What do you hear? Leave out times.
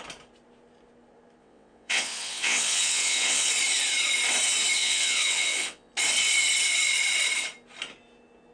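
Makita circular saw ripping plywood. It spins up.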